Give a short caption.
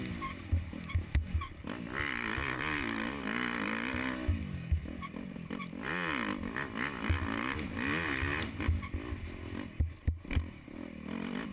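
Dirt bike engine revving up and down over and over as the bike accelerates, shifts and backs off along a rough track, with frequent sharp knocks and clatter.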